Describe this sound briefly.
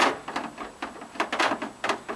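Irregular clicks and knocks of a screwdriver and hands working against a CRT television's plastic back casing.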